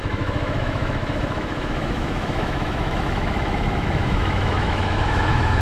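Single-cylinder-style motorcycle engine running steadily at low speed while riding over a rough dirt and gravel road, getting a little louder toward the end.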